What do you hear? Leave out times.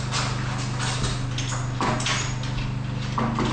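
Knocks, scuffs and footsteps as a long wooden board is carried across a room and set down on the floor, over a steady low hum.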